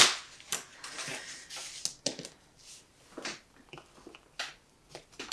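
Paper being torn and crumpled: a sharp snap about a third of half a second in, then a run of irregular crinkles and rustles that thin out toward the end.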